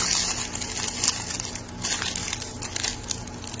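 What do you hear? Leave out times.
Glossy gift-wrapping paper crinkling and rustling in irregular crackles as hands fold and press it around a box.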